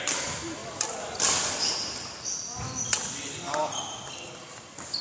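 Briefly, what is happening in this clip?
Court shoes squeaking and feet thudding on a wooden sports-hall floor as a badminton player moves quickly around the court, with many short high squeaks throughout.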